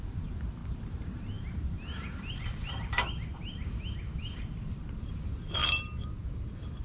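Steel trailer hardware (U-bolts and chain) clinking sharply three times as it is handled, the clink a little after the middle the loudest. A bird chirps quickly about eight times partway through, over a steady low rumble.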